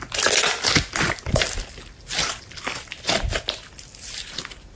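Glossy glitter slime being squeezed and stretched by hand, giving off an irregular run of sticky crackles and pops, loudest about half a second in.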